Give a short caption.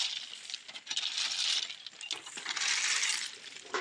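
Crushed-stone railway ballast being dragged up the track shoulder with a pole-pulled scraper.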